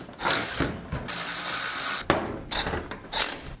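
Cordless drill/driver running in four short bursts, the longest about a second, backing out the bolts that hold a car bucket seat's steel track.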